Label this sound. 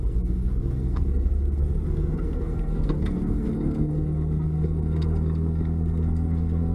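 pickup truck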